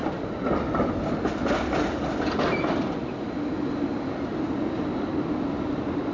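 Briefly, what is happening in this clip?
Articulated Helsinki tram rolling past on street track.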